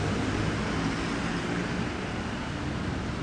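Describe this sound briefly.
Porsche 911 sports cars driving in city traffic, their flat-six engines over a steady wash of road noise.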